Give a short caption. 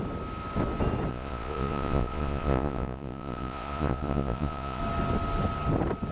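Tour boat under way at speed: a steady engine drone with wind buffeting the microphone and wake water rushing along the hull.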